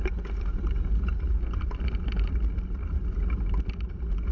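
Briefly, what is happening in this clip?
Mountain bike rolling over a rough, stony dirt trail, heard from a handlebar-mounted camera: a loud, steady low rumble with wind on the microphone and frequent short rattles and knocks as the bike runs over the stones.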